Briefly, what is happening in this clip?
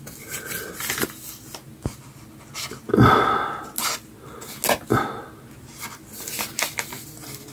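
A paper envelope being slit open with a QSP Penguin folding knife. There is faint paper rustling and tearing, broken by scattered light clicks and taps.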